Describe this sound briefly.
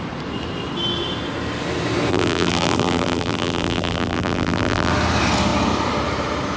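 Road traffic going by: a steady drone of vehicles.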